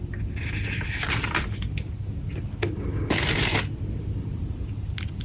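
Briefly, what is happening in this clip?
LEGO plastic bricks clicking, scraping and rattling as they are handled and pressed together, with loose pieces stirred in a tray. The sounds come in short clusters of clicks.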